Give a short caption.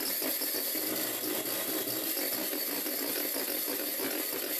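Electric hand mixer running steadily, beating cake batter.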